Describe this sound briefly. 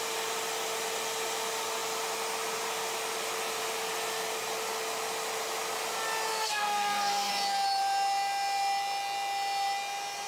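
Router in a router table running with a steady whine while a 1x3 pine board is fed past the bit.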